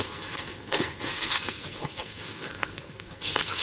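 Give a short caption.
Paper pages and cards of a handmade junk journal rustling and flapping as they are turned and handled, in stop-start stretches with a few sharper taps.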